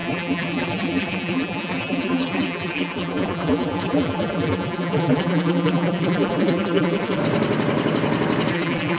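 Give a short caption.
Two-color printing paper napkin making machine running steadily: a rapid, even rattle of its rollers and folding and cutting mechanism over a steady hum, its tone shifting a few times.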